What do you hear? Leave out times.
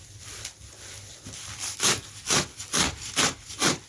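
Knife chopping a pile of fresh herbs on a metal tray.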